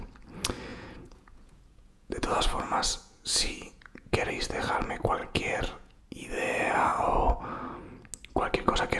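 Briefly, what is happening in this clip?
A man whispering close to the microphone, in short phrases with brief pauses.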